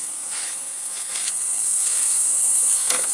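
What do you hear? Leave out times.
A scatter of light clicks and knocks from a plastic one-gallon pump sprayer as its pump top is fitted and screwed down.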